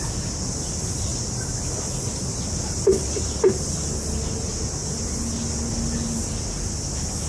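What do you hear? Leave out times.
Steady, high-pitched insect chorus droning without a break.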